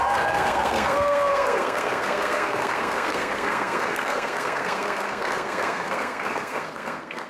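Audience applauding, the clapping tapering off toward the end.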